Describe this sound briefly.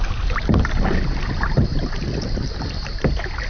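Kayak paddles dipping and splashing in slow river water, several separate strokes at irregular intervals, over a steady low rumble of wind on the camera microphone.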